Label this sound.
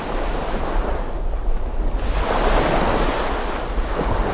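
sea waves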